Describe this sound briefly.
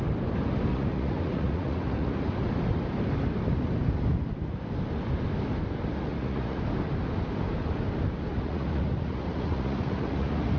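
Ocean surf breaking on the beach, mixed with steady wind buffeting the camcorder microphone.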